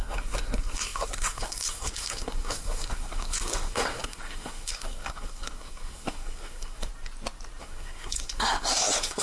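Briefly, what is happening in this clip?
Close-up eating sounds from a cooked spiny lobster.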